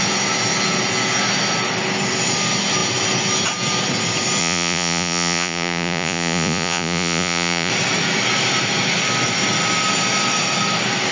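Milling machine with a slotting attachment running, its tool bar stroking in and out of a bronze bushing to cut internal splines: a loud, steady mechanical clatter and hum of the machine's drive.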